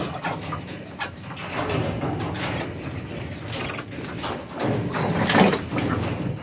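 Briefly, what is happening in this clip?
Young mandarin ducks calling softly in their pen.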